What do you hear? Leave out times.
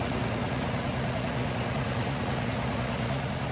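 1967 Ford Mustang Fastback's engine running through its dual exhaust.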